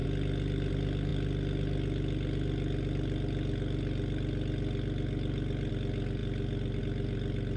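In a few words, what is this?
car exhaust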